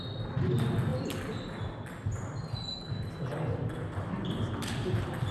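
Table tennis balls knocking off bats and tables, a few sharp clicks spread through, over background voices in a sports hall.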